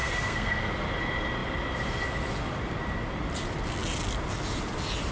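Train running: a steady rumble with a thin high whine that fades out about two seconds in, then scattered clicks and rattles.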